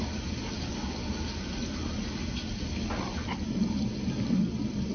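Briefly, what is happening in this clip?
Close-miked ASMR eating sounds of crumbly white powdery food from a clear plastic tub with a metal spoon: a steady low noise.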